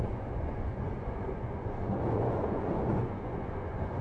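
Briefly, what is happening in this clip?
Hankyu 1000 series electric train heard from inside a car while running between stations: steady wheel-on-rail rumble with faint steady whines from its permanent-magnet synchronous traction motors.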